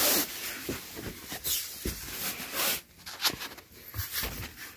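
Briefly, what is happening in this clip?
Irregular rustling with scattered light knocks and creaks, as a person shifts on a camp cot and handles the phone.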